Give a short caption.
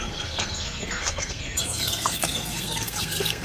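Farmyard chickens clucking amid many short bird chirps.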